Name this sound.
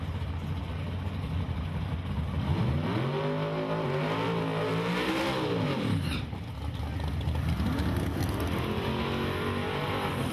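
race car engine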